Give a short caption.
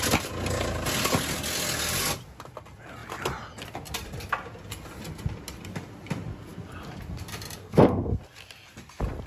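Thermostat wire being pulled off its spool and fed along, with rustling and clattering of the wire and reel as it is handled.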